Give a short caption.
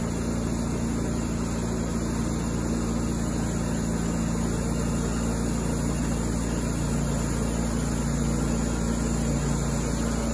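Cook's MP-32 thin-kerf bandsaw sawmill running, its engine humming steadily as it drives the band blade through cedar cants.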